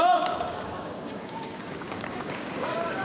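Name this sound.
tennis crowd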